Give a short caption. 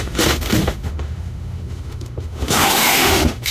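Cardboard shipping boxes being handled and shifted.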